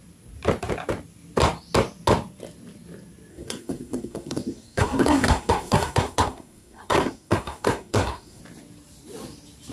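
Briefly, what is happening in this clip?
Hard plastic toys being handled and set down on a mat: quick clusters of light plastic clicks and knocks, with some crinkling of a clear plastic pouch.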